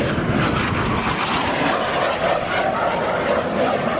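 Aermacchi MB-339 jet trainer's Rolls-Royce Viper turbojet running as the aircraft flies past, a loud, steady jet noise.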